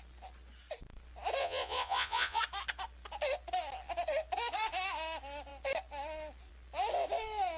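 High-pitched giggling laughter in quick runs of short rising-and-falling notes, starting about a second in, over a steady low hum.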